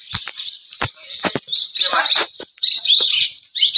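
Birds chirping, a run of short high calls from about two seconds in, after three sharp clicks in the first second and a half.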